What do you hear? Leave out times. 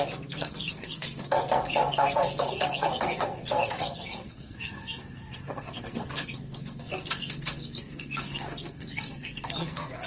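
Chickens clucking.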